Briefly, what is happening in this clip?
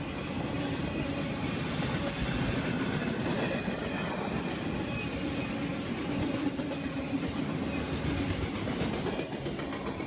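Circus train cars rolling steadily past at close range: a continuous rumble of steel wheels on rail with clickety-clack over the rail joints and a steady hum.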